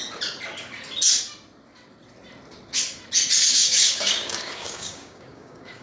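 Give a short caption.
Caged budgerigars chattering and warbling: a steady stream of quick chirps, short whistled glides and scratchy squawks, with louder bursts of chatter.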